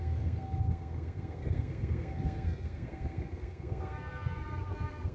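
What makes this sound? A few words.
train horn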